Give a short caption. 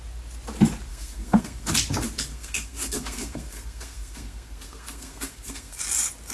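Two sharp clicks and some handling rustle.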